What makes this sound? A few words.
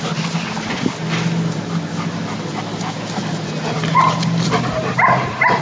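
dog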